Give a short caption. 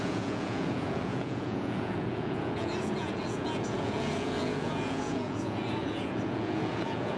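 A field of IMCA dirt-track race cars running laps together on a dirt oval, their engines making a steady, continuous racket that swells and wavers as the pack circulates.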